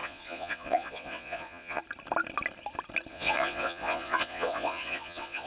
Millennium Park, Chicago, IL, USA - Crown Fountain - Below Ground
Recorded with Zoom H4N with external hydrophone. The clip consists of three clips with different hydrophone placement as below:
1. Hydrophone was placed below ground in the 3/4" black granite gap where water drains in the basin, around 2-3 inches below the water surface.
2. Hydrophone was placed at the same location, but just beneath the water surface.
3. Hydrophone was placed below ground, in the gap between the metal grate directly under the waterfall and the black granite tile.
2 June 2017